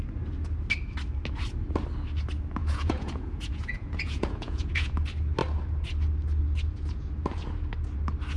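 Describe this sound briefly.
Tennis rally on a hard court.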